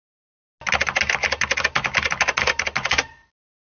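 A rapid run of light clicks like typing on a computer keyboard, starting about a second in and lasting about two and a half seconds, then stopping.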